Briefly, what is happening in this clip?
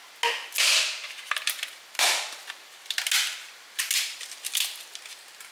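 Split bamboo slats clacking and knocking against each other as they are laid on a bamboo platform floor.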